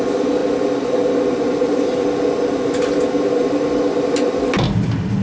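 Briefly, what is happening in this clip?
Steady hum of a running air fryer's fan in a small kitchen.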